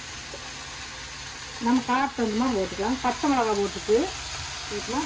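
Shredded cabbage frying in a stainless steel pan, a steady sizzling hiss. A woman talks over it from about one and a half seconds in.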